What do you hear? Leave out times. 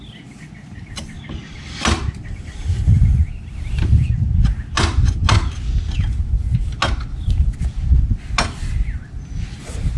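Irregular metallic clicks and knocks of hand work on a brake caliper as new pads are fitted, over low rumbling handling noise.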